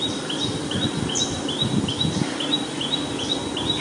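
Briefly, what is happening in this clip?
Woodland ambience.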